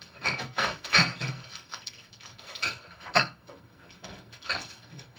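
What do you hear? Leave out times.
Containers and food packages being handled in an open refrigerator: repeated knocks and clatter as bottles, jars and packs are set on the fridge's shelves, drawers and door rack.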